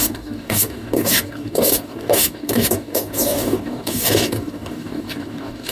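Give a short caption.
Scattered, irregular clinks of metal utensils against dishes, some in quick runs, over a faint steady low hum.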